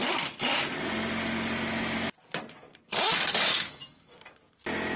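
Air impact wrench running lug nuts onto a truck wheel in short, loud bursts. A steady machine hum comes and goes between them, stopping and starting abruptly.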